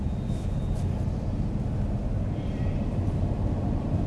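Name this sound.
engine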